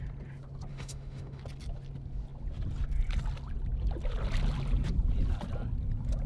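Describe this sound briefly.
A large hooked tripletail splashing and thrashing at the surface beside a boat.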